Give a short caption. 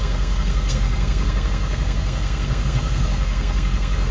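Tow truck engine idling steadily, heard from inside the truck's cab.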